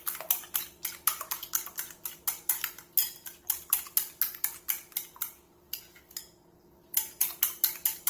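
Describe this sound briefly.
Eggs being beaten with chopsticks in a bowl: rapid clicking of the chopsticks against the bowl's side, in runs broken by short pauses.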